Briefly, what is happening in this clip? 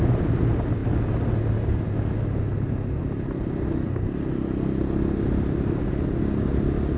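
A motorcycle engine running steadily while riding along a road, its pitch stepping up and down a few times as the speed changes.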